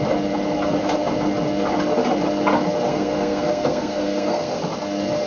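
Hoover VisionDynamic washing machine turning its drum, a steady motor hum with wet clothes sloshing and tumbling and scattered clicks.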